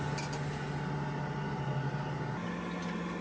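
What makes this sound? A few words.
wood lathe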